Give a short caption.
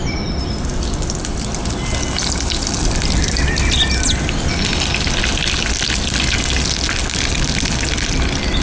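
Hot oil sizzling and crackling in a pot as breaded egg bread balls deep-fry.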